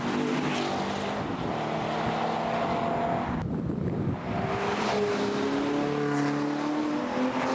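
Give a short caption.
Sports cars driving past one after another on a mountain road, engines pulling hard with revs climbing and dropping back at each upshift. A Porsche 911's flat-six and a Ferrari California's V8 are among them.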